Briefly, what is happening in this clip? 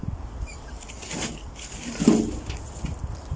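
Slabs of dry tree bark being handled and laid down on a bed of dry leaves: scattered scrapes, rustles and light knocks.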